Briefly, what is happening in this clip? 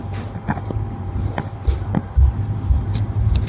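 Handling noise from a phone camera being set down and repositioned on a hardwood floor: a handful of sharp clicks and knocks over a steady low hum.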